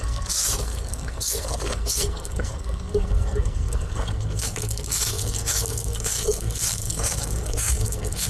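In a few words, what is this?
broom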